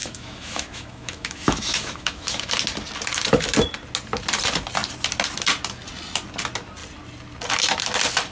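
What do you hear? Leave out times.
Seal wrapping being torn and peeled off an iPhone box: irregular crinkling and tearing in two busy spells, with quieter handling in between.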